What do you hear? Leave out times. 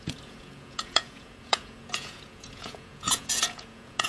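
A hand mixing small whole fish with dry spice powder in a metal bowl: irregular clinks and knocks of the fish and hand against the bowl, with short wet scraping rubs.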